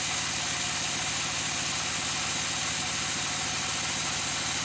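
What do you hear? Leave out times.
Band sawmill running steadily, its blade cutting lengthwise through a teak log over a constant machine hum.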